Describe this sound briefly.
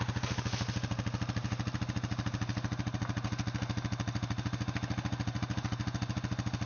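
ATV engine running at a steady low idle.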